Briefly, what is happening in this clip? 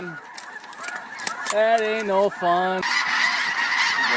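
A large flock of snow geese calling.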